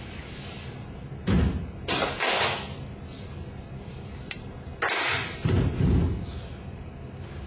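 Body percussion from a group of dancers: sharp hits in two groups of three, about three and a half seconds apart, with a single light click between them.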